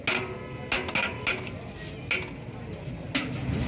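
A metal ladle clinking against the side of a large metal biryani pot (degh) as rice is scooped out, about six sharp ringing knocks, then a longer scrape near the end.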